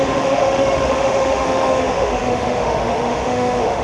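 Battery-box ventilation fan, a small DC fan on a variable-speed controller, running steadily: an even whir with a constant hum, dropping a little in level near the end.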